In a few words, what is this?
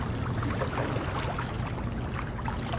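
water lapping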